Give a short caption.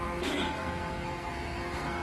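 Steady machine hum inside a shop, made of several held tones over a low rumble, broken by a few brief knocks or clacks.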